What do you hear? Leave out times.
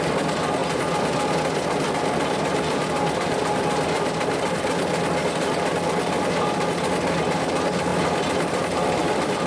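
1915 Fowler K7 steam ploughing engine running fast and working hard as it winds its cable to haul the plough. A steady, loud mechanical clatter of the motion and exhaust, without a break.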